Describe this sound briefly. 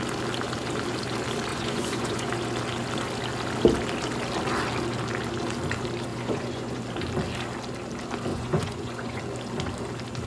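Thick tomato sauce sizzling and bubbling in a pot on the stove while a wooden spoon stirs through it, with scattered light knocks of the spoon against the pot.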